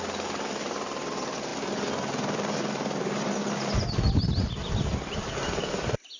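Helicopter in flight: a fast, even rotor beat with a steady high turbine whine above it, a heavier low rumble swelling about four seconds in, and the sound cutting off suddenly near the end.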